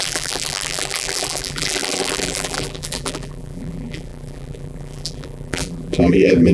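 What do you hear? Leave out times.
Foil-wrapped baseball card packs being torn open and their wrappers crinkled in the hands, in irregular bursts of crackling with short pauses between.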